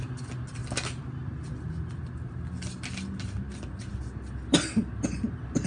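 A person coughs, a loud cough nearly four and a half seconds in followed by a few shorter ones, over a steady low hum.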